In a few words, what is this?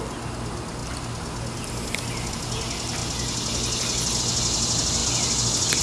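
insects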